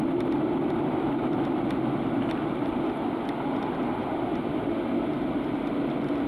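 Steady road and engine noise inside the cabin of a moving car, easing slightly in level.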